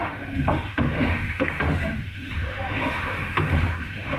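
Beef pieces frying in hot oil in a karahi, stirred with a wooden spatula that scrapes and knocks against the pan several times over the sizzle.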